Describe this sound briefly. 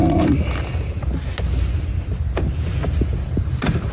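Scattered sharp clicks and light rattling from plastic wiring-harness connectors and wires being handled and unplugged.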